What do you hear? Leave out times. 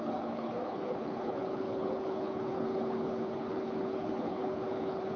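JR Freight EF81 electric locomotive standing with its cooling blowers and auxiliary machinery running: a steady mechanical hum with a few held tones and a fainter tone that comes and goes.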